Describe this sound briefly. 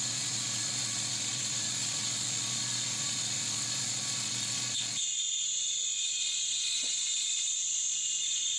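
Taig CR19 milling machine's spindle running steadily as the cutter mills a wooden block under a programmed cut.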